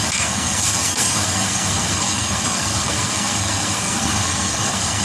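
Wooden spatula stirring chicken in a stainless steel pot of simmering adobo sauce, with two light knocks against the pot about a third of a second and a second in. A steady low hum runs underneath.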